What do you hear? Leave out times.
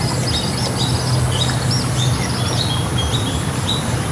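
Wild birds chirping: many short, scattered chirps.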